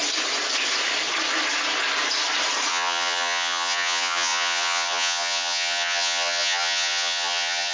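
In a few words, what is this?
liquid pouring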